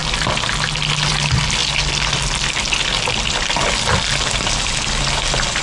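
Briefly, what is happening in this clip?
Small whole mojarras (tilapia) frying in hot oil, a steady dense crackling sizzle.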